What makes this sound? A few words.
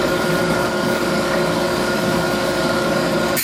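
bandsaw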